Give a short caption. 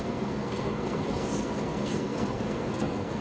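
Steady cabin noise of an Airbus A321-211 with CFM56 engines on descent: engine drone and airflow rushing over the fuselage, with a steady low hum.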